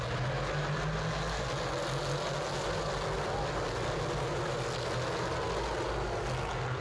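Race car engines and exhausts on the circuit, a loud steady drone from cars running on track, with spectators talking over it.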